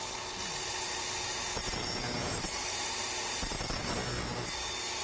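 Electric angle grinder running with a steady high whine, its abrasive disc grinding the steel end of a car's exhaust pipe. It stops near the end.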